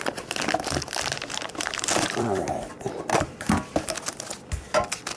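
Foil trading-card pack wrapper crinkling and tearing as it is opened by hand, a dense, irregular run of crackles and rustles.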